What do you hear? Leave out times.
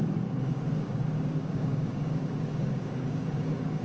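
Keith walking floor of an aluminum live-floor trailer running: a steady low drone from its drive.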